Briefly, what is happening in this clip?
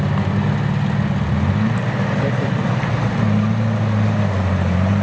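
Off-road 4x4's engine running, its pitch shifting up and down a few times as the revs change.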